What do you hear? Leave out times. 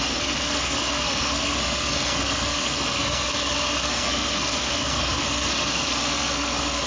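Sawmill machinery running steadily: an even machine drone with a wide hiss, no pauses or changes.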